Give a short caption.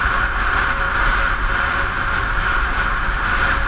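Wind rushing over a bicycle-mounted GoPro's microphone while riding fast, with a heavy low buffeting rumble and a faint steady whine underneath.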